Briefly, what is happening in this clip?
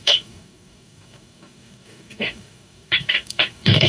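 Objects being handled: a few scattered clicks.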